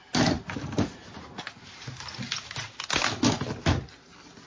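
Laptop's plastic bottom cover being pried off with a screwdriver: a string of sharp clicks and knocks as its clips let go and the tool taps the case, loudest in a cluster about three seconds in.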